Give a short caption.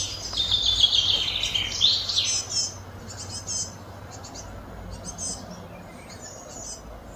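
Birds chirping and calling over and over, with short rising and falling calls, over a steady low background rumble.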